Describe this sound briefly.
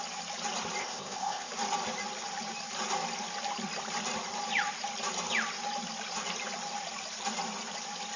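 A steady thin jet of water spraying onto a toy backhoe loader and splashing into wet sand.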